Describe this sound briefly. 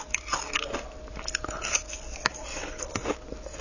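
Frozen matcha ice being bitten and chewed close to the microphone: a continuous run of crisp crunches and cracks as the ice breaks between the teeth.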